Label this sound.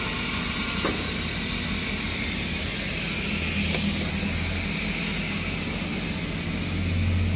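eccentric press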